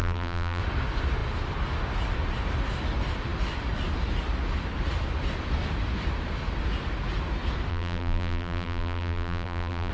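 Freight train cars, tank cars and lumber-loaded centerbeam flatcars, rolling past: a steady rumble of steel wheels on rail with faint regular clicking.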